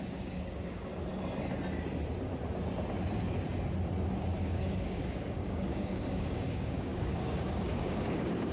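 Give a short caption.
Freight train of autorack cars rolling past at close range.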